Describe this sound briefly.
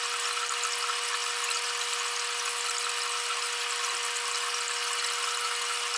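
Small motor of an aquarium gravel vacuum running steadily as it pulls mulm and water from the tank bottom.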